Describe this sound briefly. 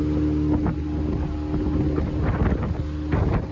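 Outboard motor of a small open boat running steadily at cruising speed, a constant hum. Wind buffets the microphone in gusts.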